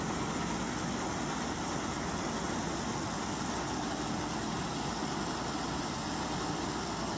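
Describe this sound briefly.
Tractor engine and a tractor-drawn peat harvester with its elevator conveyor running steadily.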